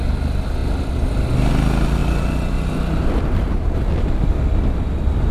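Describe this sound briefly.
Motorcycle riding along a road: the engine running with heavy wind rumble on the microphone, its note rising a few times as it accelerates.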